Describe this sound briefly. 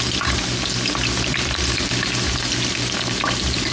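Batter-coated cauliflower florets frying in hot olive oil in a pan: a steady sizzle thick with small crackles and pops.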